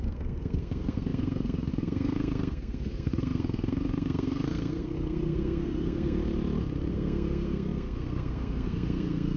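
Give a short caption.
2008 Honda CRF450R's single-cylinder four-stroke engine running as the dirt bike is ridden along a rough trail, its note rising and falling as the throttle opens and closes, heard from the rider's helmet camera with wind and track noise on the microphone.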